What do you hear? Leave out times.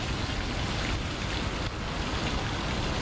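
A miniature park train running past.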